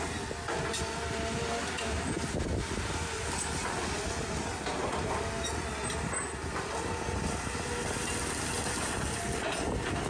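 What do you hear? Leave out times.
CAT 320 hydraulic excavator's diesel engine running under load as its bucket rakes through brush, with branches cracking and snapping and spells of high metallic screeching.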